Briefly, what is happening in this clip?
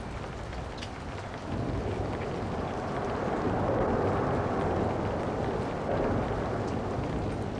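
Steady light rain pattering, mixed with light traffic whose tyre and engine noise swells and fades as vehicles pass.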